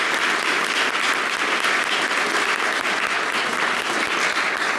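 A small audience applauding: many hands clapping in a steady, dense patter throughout.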